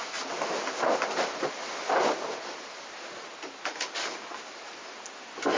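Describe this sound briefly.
Bedding rustling as a bed is made.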